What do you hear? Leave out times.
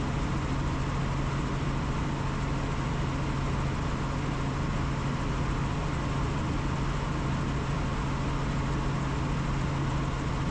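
Helicopter in steady flight: an even, loud drone of engine and rotor noise with a strong low hum.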